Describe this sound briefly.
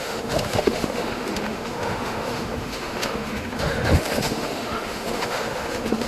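Bicycle tyres rolling over a dirt forest trail strewn with dry leaves: a continuous crackling rustle, with a few low thumps.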